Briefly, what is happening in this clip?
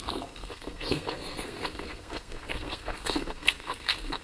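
A person biting and chewing mouthfuls of soft spicy braised pork intestines (huachang), with a steady run of small wet clicks and smacks.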